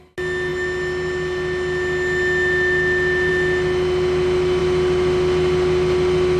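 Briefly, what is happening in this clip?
Large knuckle boom crane's power pack and hydraulics running steadily with a constant whine while lifting a 105-ton test load.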